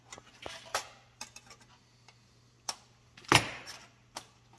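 Small metal clicks and clinks from clecos, cleco pliers and aluminium brackets being handled, with one louder knock about three and a half seconds in as the bracket is pressed into place.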